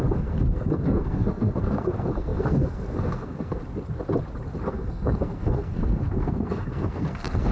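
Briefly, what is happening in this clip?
Wind rumbling on the microphone, with irregular rustling and light knocks throughout.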